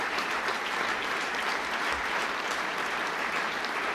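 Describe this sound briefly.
Audience applauding.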